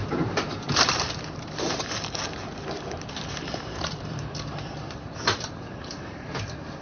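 Thin clear plastic bag crinkling as hands rummage in it: irregular rustles, loudest about half a second in, then a few sharper crackles later.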